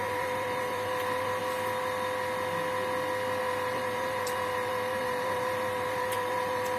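Steady electrical hum with an even, unchanging whine, and two faint clicks in the second half.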